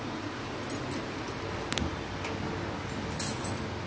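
Hands patting and shaping a soft adhirasam dough disc, with a few light clinks, over a steady faint hiss.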